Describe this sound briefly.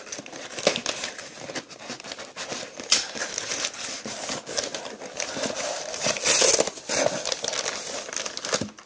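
A taped mail parcel being handled and torn open by hand: irregular crinkling, crackling and ripping of its wrapping and tape.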